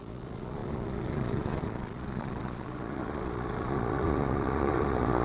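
Motorcycle engine running under way, with wind noise on the microphone; the engine grows louder and a little higher in pitch, then falls away suddenly near the end.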